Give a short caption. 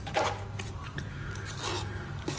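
Small hand tool carving and scraping setting cornice cement off a plaster cornice.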